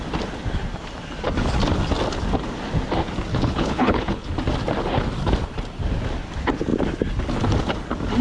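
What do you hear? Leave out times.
Mountain bike running fast down a rough dirt trail: wind buffeting the microphone, with tyre noise and a constant clatter of knocks and rattles from the bike over the rough ground.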